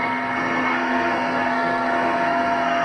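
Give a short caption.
Mi-8MTV-1 helicopter in flight, heard from inside the cabin: a loud, steady whine of several held tones over a dense mechanical rush.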